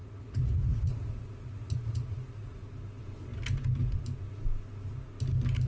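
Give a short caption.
Computer mouse clicks and keyboard key presses, sparse and irregular, over dull low thuds that come and go.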